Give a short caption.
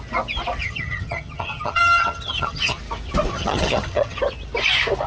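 Young chickens peeping and clucking, many short chirps overlapping throughout.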